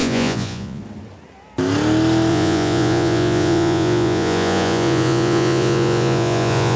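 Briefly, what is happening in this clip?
Mud bog trucks' engines running at wide-open throttle.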